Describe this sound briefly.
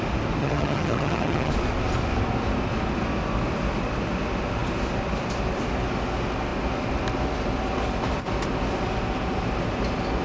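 Steady low hum of a supply vessel's engines and machinery heard inside the wheelhouse.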